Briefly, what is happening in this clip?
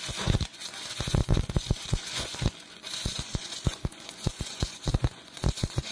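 Stick-welding arc crackling and sputtering as a flux-coated electrode burns along a fillet joint between two steel plates.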